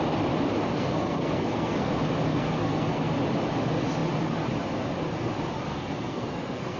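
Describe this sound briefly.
Inside a Nagoya City Subway 6050 series train running through the tunnel: a steady rumble of wheels and motors.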